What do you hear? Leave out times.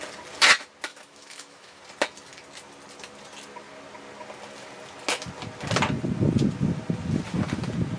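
Bubble-wrap packaging being handled and pulled open by hand: rustling and crinkling, with a few sharp crackles.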